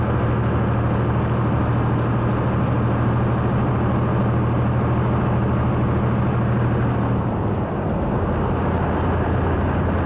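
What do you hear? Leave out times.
Semi truck's diesel engine heard from inside the cab while cruising, a steady drone over road noise.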